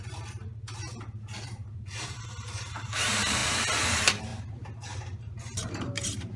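Ryobi cordless drill/driver running under load for about a second, about two and a half seconds in, stopping with a sharp click. Small handling clicks and knocks come before and after it.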